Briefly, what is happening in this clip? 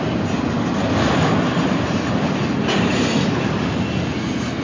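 Double-stack container well cars of a freight train rolling past: a steady, loud rumble of steel wheels on rail, broken by sharp knocks and brief high wheel squeals.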